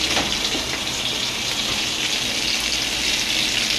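Duck breast sizzling in a hot frying pan: a steady hiss with small crackles.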